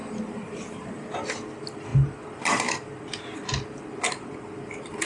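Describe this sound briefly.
Scattered clicks, clacks and knocks of coffee-bar work, such as cups, saucers and metal tools being handled.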